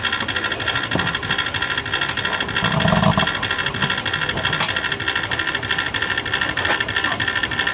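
Homemade pulse motor running, its mechanical make-break switch rapidly and evenly ticking as the points open and close while the CD rotor spins. A brief short sound about two and a half seconds in.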